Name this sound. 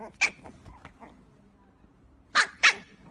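puppy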